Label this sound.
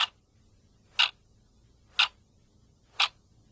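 clock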